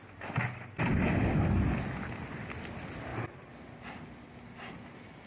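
Gasoline dumped from a bucket onto a burning printer catching fire in a loud whoosh: a sharp knock about half a second in, then a deep rushing burst that fades away over about two seconds.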